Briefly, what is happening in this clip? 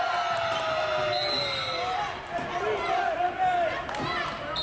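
Live basketball game sound in a gym: voices from the crowd and the bench, the ball bouncing on the hardwood, and sneakers squeaking in many short bursts as players cut and stop.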